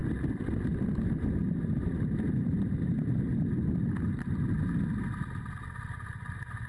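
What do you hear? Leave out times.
Adventure motorcycle riding over a gravel road with loud wind and road rumble.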